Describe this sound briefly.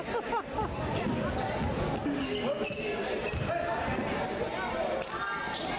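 Basketball dribbled on a hardwood gym floor, a run of bounces in a large echoing hall, with players' and spectators' voices throughout.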